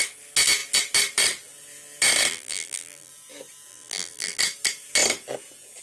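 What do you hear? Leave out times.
Small electric motor of a homemade micro saw, built from a toy jigsaw, switched on in short spurts.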